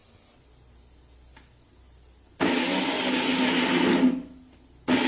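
Electric mixer grinder with a stainless-steel jar run in two short bursts, grinding shallots, ginger and garlic into a paste; it starts about two and a half seconds in, stops briefly, then runs again.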